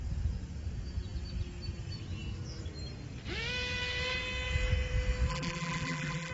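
The propeller motor of a Nano Drak RC model plane spools up quickly about halfway through, then holds a steady high whine. Low wind rumble on the microphone runs underneath.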